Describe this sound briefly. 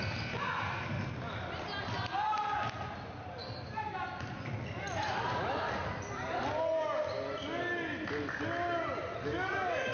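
Basketball game on a hardwood gym floor: a ball bouncing and many short sneaker squeaks as players cut and stop.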